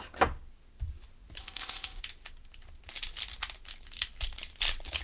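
Crinkling and tearing of a trading-card pack wrapper being opened by hand, with crackly rustling bursts through the latter part.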